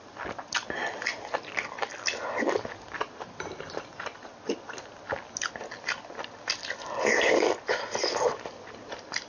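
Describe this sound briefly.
Close-miked chewing and biting of food, with many sharp, crisp clicks and crunches from the mouth.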